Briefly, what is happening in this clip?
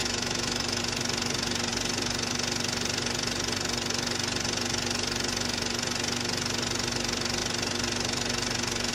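Cine film projector running steadily, its motor and mechanism giving a constant hum.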